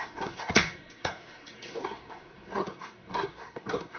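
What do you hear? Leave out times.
Large tailor's scissors cutting through folded fabric: a run of snips.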